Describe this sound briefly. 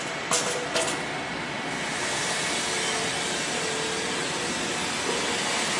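Rain gutter roll forming machine running: a steady mechanical rumble of the rollers and drive.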